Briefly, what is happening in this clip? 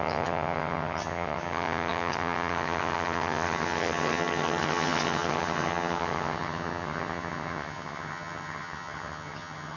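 Steady road traffic noise, swelling and fading as vehicles pass.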